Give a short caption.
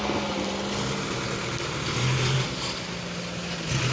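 Dump truck engine running, its revs rising and falling several times as the tipper bed is raised to dump a load of earth.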